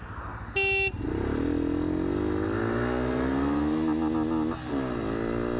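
A motorcycle horn gives its last short beep about half a second in, the start signal of a drag race. Then a Bajaj Pulsar N160 and a TVS Raider 125 accelerate hard from a standstill, their engine pitch rising steeply, with upshifts near the end.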